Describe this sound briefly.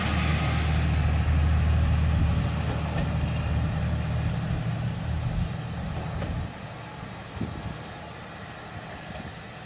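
Diesel railcar on a single-track branch line moving away.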